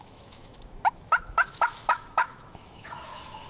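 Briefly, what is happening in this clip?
Two runs of hen-turkey yelps from a turkey call, blown or stroked by a hunter to draw a gobbler.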